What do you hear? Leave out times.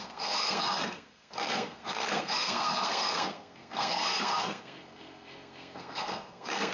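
Radio-control servo driving a model biplane's aileron back and forth, whirring in repeated short bursts with brief pauses between.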